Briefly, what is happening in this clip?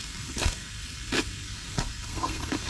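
Metal cooking pot and utensil knocking and clinking now and then over a steady outdoor hiss.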